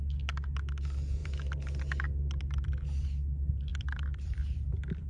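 Aerosol spray paint can hissing in several short bursts, with many sharp clicks in between.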